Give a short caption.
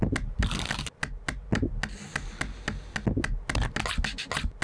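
A deck of playing cards and hands tapped, slapped and flicked against a table to play a quick percussive beat of sharp taps, broken by a few longer hissing sweeps of the cards.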